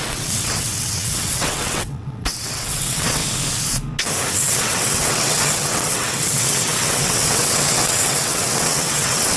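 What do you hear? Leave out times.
Compressed-air gravity-feed paint spray gun spraying black paint: a steady hiss of air and atomised paint.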